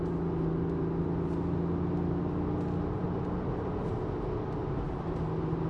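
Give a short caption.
2024 Lexus GX 550's twin-turbo V6 pulling as the SUV gathers speed, heard from inside the cabin over road and tyre noise.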